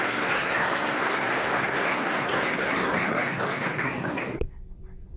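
Audience applauding in a hall, a steady dense clapping that cuts off abruptly near the end.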